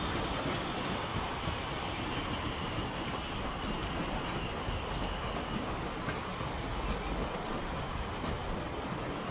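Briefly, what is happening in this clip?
Narrow-gauge 2-10-2 tank steam locomotive hauling a passenger train past at close range: a loud, steady low rumble as the engine passes.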